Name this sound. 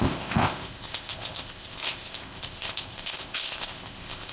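crinkling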